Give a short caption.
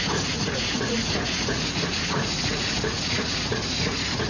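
Milking machine on a goat: a steady hiss with fine crackling as air and milk are drawn under vacuum through the teat cup and milk tube.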